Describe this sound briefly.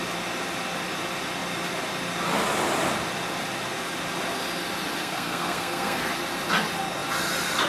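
Mazak Integrex 400-III ST CNC turning center running a machining cycle, heard through its enclosure: a steady machine hum under the hiss of coolant spraying over the tool and part.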